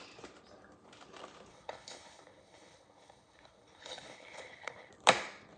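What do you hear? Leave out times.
Small plastic toy packaging being handled and opened: scattered light clicks and rustling.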